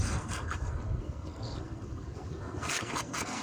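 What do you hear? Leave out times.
Handling noises from body-filler work at a tabletop: a few short scrapes and knocks as tools are picked up and put down.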